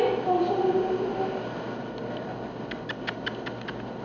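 A woman's soft, drawn-out voice for about the first second and a half, then a quick run of six or seven light clicks near the end.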